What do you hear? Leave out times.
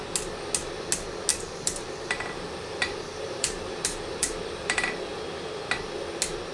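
Hand hammer striking red-hot steel on an anvil.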